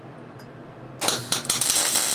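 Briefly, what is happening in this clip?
Wire-feed (MIG) welding arc crackling as a steel cross tube is welded onto the rod end of a hydraulic cylinder. A few short stuttering starts come first.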